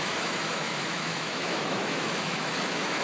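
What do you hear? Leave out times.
Water in a cruise ship's pool sloshing and surging as the ship rolls in rough seas, spilling over the pool edges in a steady, loud rush.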